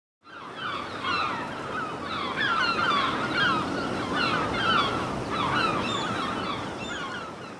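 Waves washing onto a sandy beach, with a flock of water birds giving many short, overlapping calls over them. The sound fades in about half a second in and fades away near the end.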